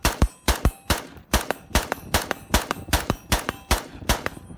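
Desert Tech MDR bullpup rifle fired semi-automatically in a fast, steady string: about a dozen sharp shots, roughly two and a half a second.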